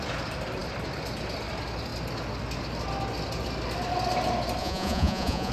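Steady ambient noise of an ice hockey game in play inside a rink: skates on the ice over a low, even rumble of the arena, with no single event standing out.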